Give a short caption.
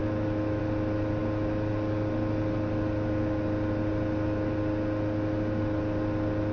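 ARV Super 2 light aircraft's engine and propeller running at steady power in flight, heard from inside the cockpit: a loud, unchanging drone with constant humming tones.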